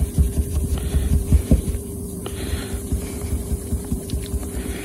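Fine wire wool rubbing over a small brass clock-winder shaft by hand, in soft scratchy strokes, with low bumps from handling the piece in the first couple of seconds. A steady low hum runs underneath.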